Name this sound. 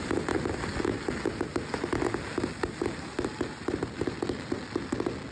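fireworks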